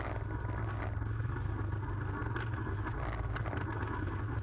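ATV engine running at a steady drone while riding a rough dirt trail, with rattles and knocks from the machine going over bumps.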